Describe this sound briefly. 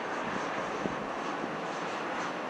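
Airbus A320 airliner on final approach with its landing gear down, its jet engines and airframe making a steady rushing roar as it flies past.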